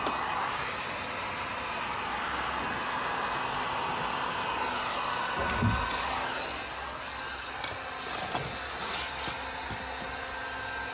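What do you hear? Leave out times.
Heat gun blowing steadily as it heats window tint film along the top edge and corners of a car door glass.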